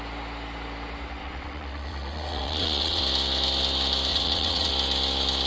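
Car subwoofers driven by a DB Sound DBMT1000.1D amplifier playing a steady, very loud low bass test tone (a burp) for an SPL measurement. It grows louder about two seconds in, and a high buzz joins about half a second later.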